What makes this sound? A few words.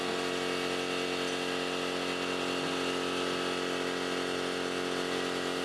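motor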